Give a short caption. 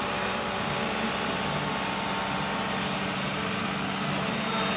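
Engine and paving machinery of an XCMG XF100 truck-mounted slurry seal machine running steadily while it lays a slurry surface.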